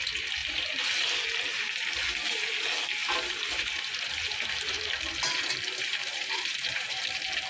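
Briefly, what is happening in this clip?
Marinated pork pieces deep-frying in hot oil: a steady sizzle with occasional sharp pops and crackles.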